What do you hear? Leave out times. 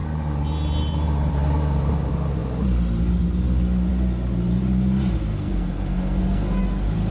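Ferrari 458 Italia's V8 running at low revs through a Novitec Rosso aftermarket exhaust, loud and steady. Its pitch rises and falls a little with light throttle as the car moves slowly.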